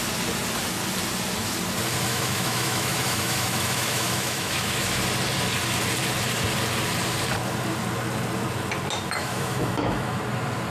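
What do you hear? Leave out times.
Egg and sliced luffa sizzling in a non-stick frying pan, stirred with chopsticks and a spatula that tap the pan now and then.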